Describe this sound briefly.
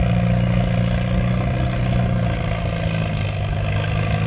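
Antique Farmall tractor's engine running hard under load while pulling the weight sled.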